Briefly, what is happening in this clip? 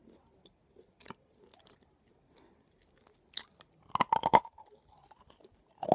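Close-up biting and chewing of dry, chalky white edible clay.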